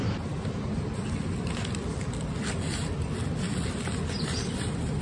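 A steady low rumble of outdoor background noise, with a few light clicks and scrapes as garlic bulbs are handled and their roots trimmed, and a short bird chirp about four and a half seconds in.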